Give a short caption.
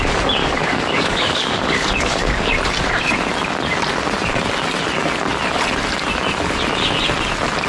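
Heavy rain falling steadily on the reservoir water and mud bank, with short high chirps scattered through it.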